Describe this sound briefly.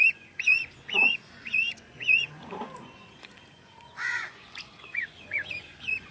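Ducklings peeping continually in quick runs of short, high chirps, with intermittent splashing as they bathe and flap in a tub of water.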